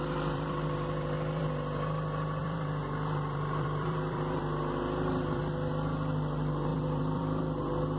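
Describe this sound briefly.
Yamaha FZ6's 600 cc inline-four engine idling steadily at an even pitch.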